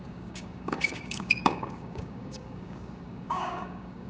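Several sharp tennis-ball knocks on a hard court and racket, clustered about a second in, some with a short ringing ping. A brief voice follows near the end.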